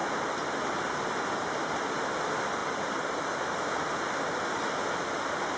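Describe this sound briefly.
Heavy tropical downpour: a dense, steady hiss of rain falling on a road and grass, unbroken and even throughout.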